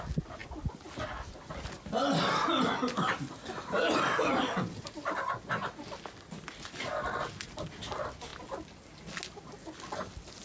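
Animal calls in several short clucking bouts, the loudest about one and a half and three and a half seconds in.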